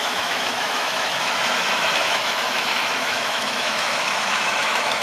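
OO gauge model trains running on the layout's track, a steady rolling noise of wheels on rail and small motors.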